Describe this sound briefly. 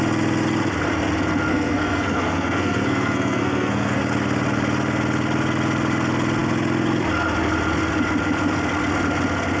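1965 Harley-Davidson XLCH Sportster's 883 cc Ironhead V-twin running under way at a steady, loud level, its engine note shifting abruptly a few times. The exhaust is heard with the clacking of its noisy valvetrain.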